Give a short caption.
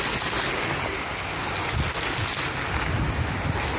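Steady rushing and splashing of fountain water jets, mixed with wind buffeting the microphone in low gusts.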